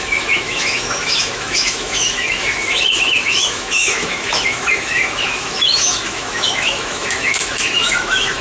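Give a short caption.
Small birds chirping and twittering in quick, overlapping calls, with no pause between them.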